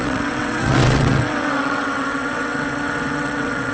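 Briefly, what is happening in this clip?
Quadcopter drone's electric motors and propellers humming steadily, heard from the camera on board.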